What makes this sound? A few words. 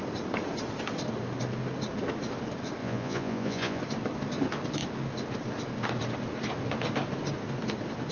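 kitten paws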